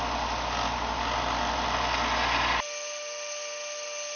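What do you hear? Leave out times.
Power tool running.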